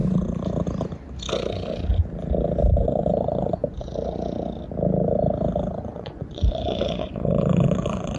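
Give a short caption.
An orange tabby domestic cat purring close up, the purr swelling and fading with each breath: a contented purr while being stroked and scratched on the head and chin. Rustles of fur and fabric and a couple of soft bumps come from the petting hand.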